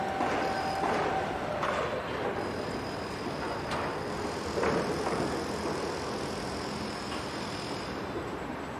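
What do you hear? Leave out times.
Construction site din: steady machinery noise with a long high whine and scattered knocks.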